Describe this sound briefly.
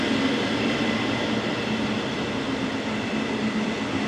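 Electric commuter train running past along a station platform, with a steady motor hum and whine over the noise of its wheels on the rails.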